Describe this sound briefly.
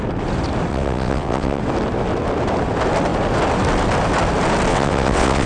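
Wind rushing over the microphone of a camera in a moving vehicle, a loud, steady roar mixed with road noise.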